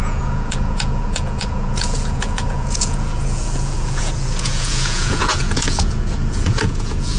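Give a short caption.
Steady low hum of the Audi S3's turbocharged four-cylinder idling, heard from inside the cabin. Many light clicks from fingers tapping the touchscreen and buttons run over it.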